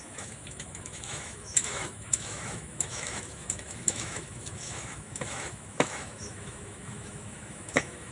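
Ripe palmyra palm fruit being rubbed and scraped by hand against a woven bamboo basket to force the pulp through the weave: irregular scratchy strokes and sharp clicks.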